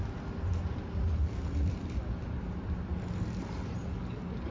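Low, steady engine rumble with a constant hum, and heavier low thumps about one to two seconds in.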